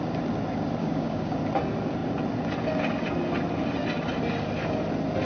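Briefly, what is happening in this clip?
JCB backhoe loader's diesel engine running steadily under load while the backhoe arm digs and dumps soil.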